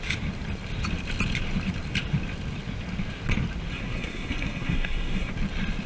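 Mountain bike riding down a rough gravel road: a steady rumble of tyres with scattered rattles from the bike, and one sharp knock about three seconds in.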